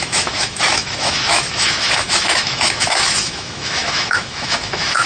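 Scissors cutting open a paper mailing envelope: an irregular run of short snips and paper rasps, with a few sharper clicks.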